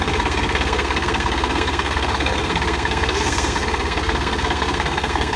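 Swaraj 969 FE tractor's diesel engine idling steadily, with an even low beat.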